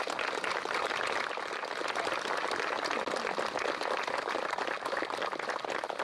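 Crowd applauding: many hands clapping steadily, beginning right after a speech ends and starting to taper off as the next speaker begins.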